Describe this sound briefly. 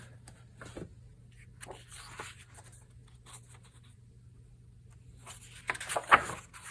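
Large paper pages of a hardcover book being turned by hand.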